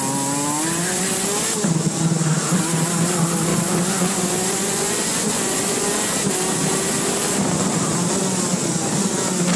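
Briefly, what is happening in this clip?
KZ2 kart's 125cc two-stroke engine at racing speed, heard onboard: the revs fall into each corner and climb again on the way out, several times over.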